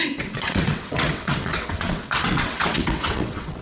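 Footsteps of a person and a Labrador retriever walking on a hard floor: a run of short sharp clicks and taps from shoes and the dog's claws.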